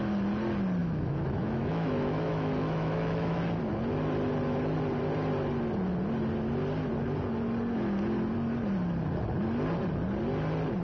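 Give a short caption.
A dirt modified race car's V8 engine running hard at racing speed, heard from inside the car.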